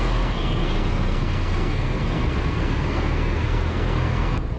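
Wind rushing over the microphone of a camera on a moving bicycle, a loud, steady rumble with road and traffic noise. The hiss thins out near the end.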